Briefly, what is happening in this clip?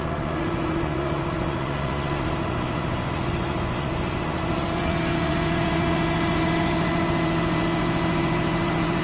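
Backhoe loader's diesel engine running steadily under load while its bucket digs soil.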